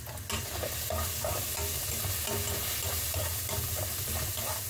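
Metal spatula scraping and clinking in a wok as shallots, chili and dried anchovies sizzle in hot oil, with irregular strokes about every half second over a steady sizzle.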